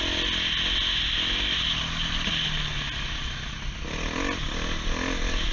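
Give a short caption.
Off-road motorcycle engine revving up and down again and again with the throttle on a rough trail, mixed with frequent knocks and clatter from the bike over bumps.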